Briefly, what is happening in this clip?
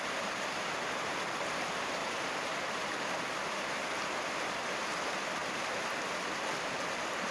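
Small rocky stream rushing and splashing over stones and little rapids: a steady, unbroken rush of water.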